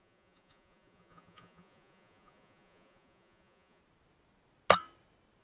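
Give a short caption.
Single air rifle shot.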